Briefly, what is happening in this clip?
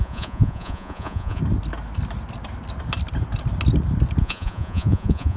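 Steel pipe wrenches working a threaded joint on a BQ double-tube core barrel: a run of metal clicks and clinks as the jaws grip and turn the tube.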